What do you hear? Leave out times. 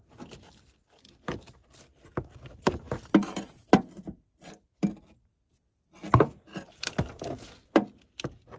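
Irregular clicks, knocks and rubbing of hand work: a clutch master cylinder being worked into place against the firewall among wiring harnesses.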